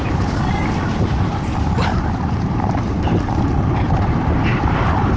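Wind rumbling on the microphone of a camera carried on a moving bicycle, a steady low noise over wet road, with a few faint light ticks.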